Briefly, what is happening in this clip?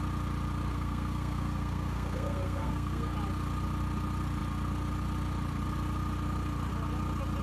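Vehicle engine and road noise heard from a moving vehicle.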